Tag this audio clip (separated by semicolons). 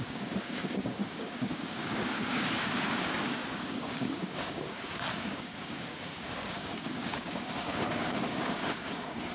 loop; winter-sport; winter; snowboard; gliding; glide; sliding; snow; field-recording; slide; ice